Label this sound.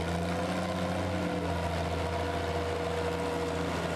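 tractor engine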